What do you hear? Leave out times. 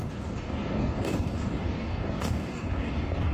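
Aerial firework shells bursting overhead.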